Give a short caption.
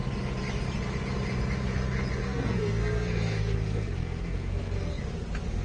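Diesel engine of heavy earthmoving machinery running under load.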